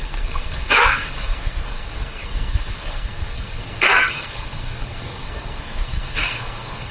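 Sea kayak on calm water: a steady low rumble of wind on the microphone, with three brief soft swishes a couple of seconds apart, typical of paddle strokes.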